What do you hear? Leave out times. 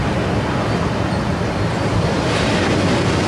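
Ocean surf breaking with steady wind noise on the microphone, and a few faint, distant seagull calls.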